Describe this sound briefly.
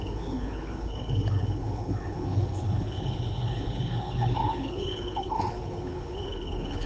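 Outdoor ambience of insects and birds: short high chirping tones come and go over a low steady rumble.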